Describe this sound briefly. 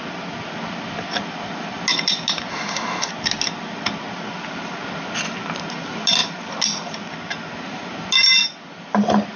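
Steel wrenches clinking as they are handled: scattered sharp clicks and clanks.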